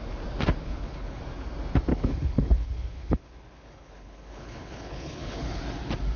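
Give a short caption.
Low rumble of a car heard from inside the cabin.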